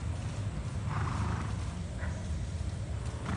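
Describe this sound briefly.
A horse whinnying faintly in three short calls, over a steady low rumble.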